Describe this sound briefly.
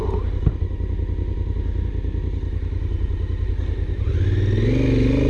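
Honda Africa Twin's parallel-twin engine pulling up a steep trail, the revs rising and falling in surges as the throttle is worked, with a stretch of lower, steadier revs between.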